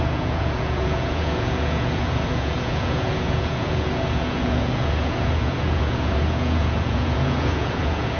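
Stationary passenger train's machinery running beside the platform: a steady drone with a strong low hum and a few held tones.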